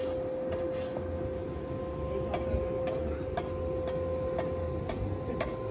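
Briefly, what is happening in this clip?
A steady mechanical hum holds one pitch throughout.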